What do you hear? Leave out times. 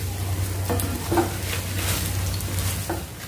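Breadcrumb-coated potato patties (aloo tikki) sizzling as they shallow-fry in oil in a nonstick frying pan, over a low steady hum. A few short knocks of a wooden spatula against the pan come as the patties are turned.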